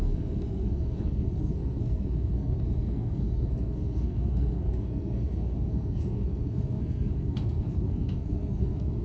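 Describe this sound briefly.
Steady low rumble inside an Airbus A330's cabin as it taxis: the engines at taxi power and the wheels rolling over the taxiway. A few faint clicks sound over it.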